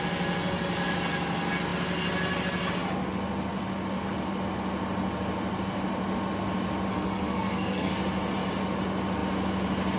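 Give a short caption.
Detroit Diesel two-stroke engine screaming at steady high speed, driving a large circular sawmill blade.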